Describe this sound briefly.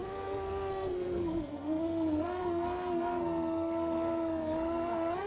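Crosskart engine at racing revs, heard right at its exhaust silencer.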